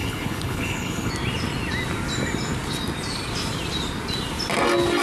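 Woodland birds calling with short repeated high notes over a steady outdoor hiss. About four and a half seconds in come two short, loud metallic clatters, half a second apart, from the steel cooking plate over the wood stove being handled.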